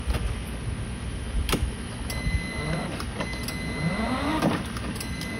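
Electric drive motor and gearbox of a ride-on toy Jeep whining as it creeps forward, its plastic wheels rolling on concrete.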